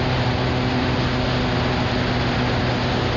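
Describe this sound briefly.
Cessna 180's six-cylinder engine and propeller running at a steady, unchanging pitch in flight, heard through heavy wind rush on a microphone mounted outside under the wing.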